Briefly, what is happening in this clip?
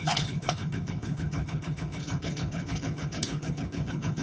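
Diesel common rail test bench running with a common rail injector firing in its test chamber.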